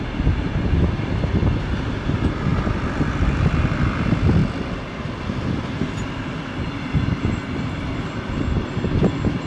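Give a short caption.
Passenger coaches of a Finnish express train rolling past as it pulls out of the station: a steady rumble of wheels on rail with repeated clatter as the wheels cross rail joints.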